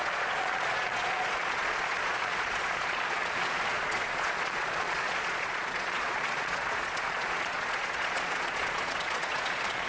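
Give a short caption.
Concert audience applauding in a large hall: dense, even clapping that holds steady in level.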